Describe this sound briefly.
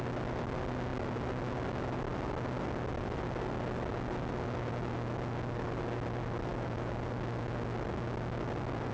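Loud, steady wind rush over the microphone of camera sunglasses on a motorcycle rider at speed, over the even drone of a Suzuki GSX-R1100's inline-four engine cruising at constant pitch.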